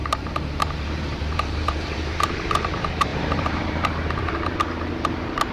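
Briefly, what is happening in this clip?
Riding noise of a KBO Breeze e-bike.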